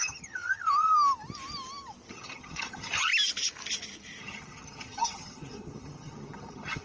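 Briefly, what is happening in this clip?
A Staffordshire bull terrier whining in high, sliding, wavering tones.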